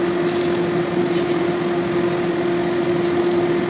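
Chicken curry with a little water simmering and sizzling in a kadai, over a steady hum.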